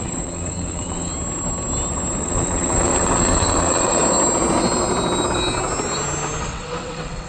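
Sunnysky X2814 brushless electric motor and propeller of an RC model plane throttling up for takeoff: a whine rising in pitch, loudest around the middle, then fading as the plane climbs away.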